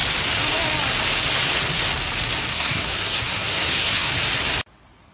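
Heavy rain hitting a car's windshield and body, heard from inside the moving car over a low rumble of road and engine noise. It cuts off abruptly about four and a half seconds in.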